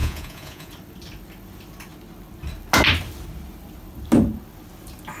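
A pool cue tip strikes the cue ball with a sharp click just after the start, then pool balls collide in one loud clack about two and a half seconds in, followed by a duller knock about a second and a half later.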